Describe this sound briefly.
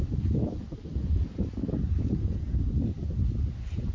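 Wind buffeting a phone's microphone.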